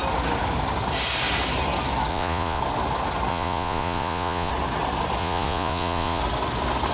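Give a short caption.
Semi-truck engine running as it manoeuvres a heavy trailer-mounted drilling rig.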